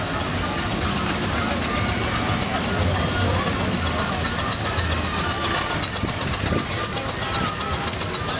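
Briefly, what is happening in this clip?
Steam road vehicles in a rally parade passing close by, among them a Sentinel steam waggon.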